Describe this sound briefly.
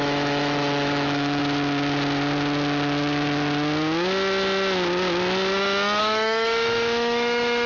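Small single-cylinder engine of an RC Basic 2000 aerobatic model plane running, heard close up from on board as a steady buzzing tone.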